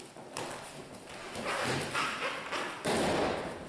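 A person's body landing on a foam jigsaw mat with a loud thud about three seconds in: the uke's breakfall from a kotegaeshi wrist-turn throw. Scuffling of moving feet and clothing builds before it.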